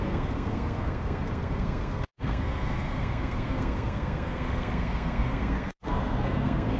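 Steady outdoor city ambience: a low rumble of street noise, cut to silence twice for an instant, about two seconds in and again about five and a half seconds in, where the recording is spliced.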